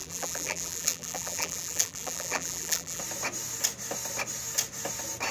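Canon PIXMA iP2770 inkjet printer printing a photo: the print-head carriage shuttles back and forth over a steady high motor whir, with a sharp click about once a second and fainter clicks between. Shortly before the end a louder rushing whir sets in.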